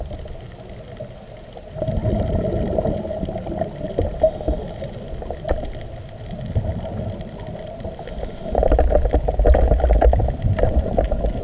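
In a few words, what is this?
regulator bubbles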